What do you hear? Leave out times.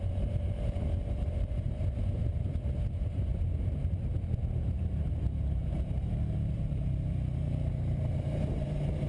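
Motorcycle engine running under way, recorded from a camera on the bike, with its pitch climbing and falling back several times as the rider accelerates and eases off through the bends, over a steady rush of wind.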